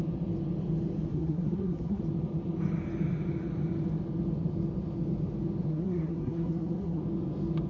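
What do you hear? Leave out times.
Cabin noise of an Airbus A319 taxiing: the jet engines at taxi power give a steady hum over a low rumble, heard inside the cabin.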